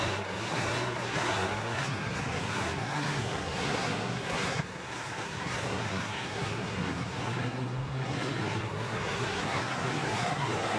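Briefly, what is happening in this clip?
Several full-size pickup trucks in a demolition derby, their engines running and revving up and down at once, with scattered knocks of collisions among them.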